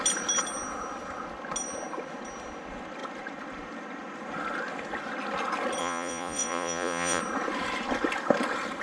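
River water running and gurgling, with a few brief high-pitched ticks at intervals.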